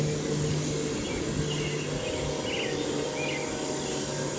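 EMD 567 diesel prime mover in a Herzog rail-train power car, running with a steady drone as the train approaches. A few short bird chirps sound over it.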